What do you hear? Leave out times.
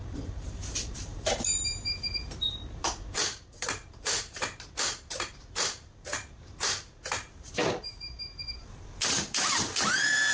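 24-volt truck starter motor being bench-tested with a jumper lead.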